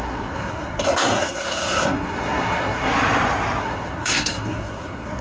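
Stainless steel strainer baskets being handled and set down, clanking: a sharp metal clank with a short ring just past a second in, a lighter one near two seconds, and a quick double knock past four seconds.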